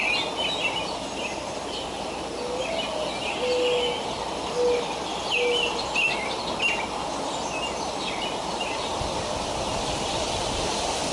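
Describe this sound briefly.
Birds chirping over and over above a steady outdoor background hiss.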